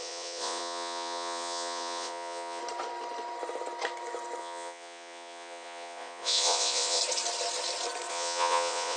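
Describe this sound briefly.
Hand work on aluminium motorcycle engine castings.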